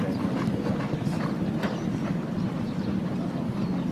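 Racehorses' hooves on the dirt track, a run of irregular hoofbeats strongest in the first two seconds over a steady low background rush.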